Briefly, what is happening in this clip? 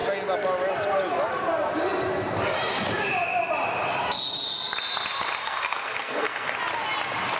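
Crowd of spectators talking and calling out in an echoing gym during a youth basketball game, with a basketball bouncing on the hardwood floor.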